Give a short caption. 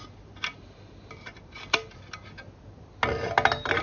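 Plastic engine cover of a Stihl TS350 cut-off saw being handled and pressed into place: scattered light clicks and knocks.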